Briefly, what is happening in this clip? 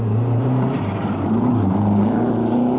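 Renault 11 Turbo rally car's turbocharged engine at full throttle on a gravel stage, its pitch climbing and dropping several times as it drives past, with tyres on loose gravel.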